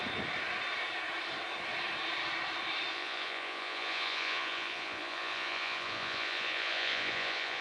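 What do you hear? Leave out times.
Jet airliner engines of a departing aircraft running continuously.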